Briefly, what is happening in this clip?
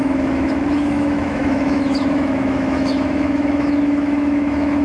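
Class 37 diesel locomotive's engine running with a steady drone.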